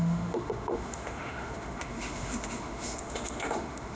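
A few light clicks and taps as a paper-wrapped PVC tube is handled over a spiral-bound book, with a low hum that fades in the first half second.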